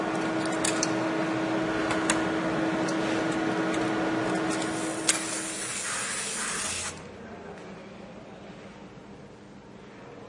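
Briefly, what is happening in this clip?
CNC PCB milling machine running: a loud high-speed spindle whine with steady pitched tones.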